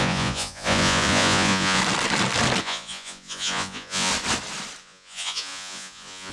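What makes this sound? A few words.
pots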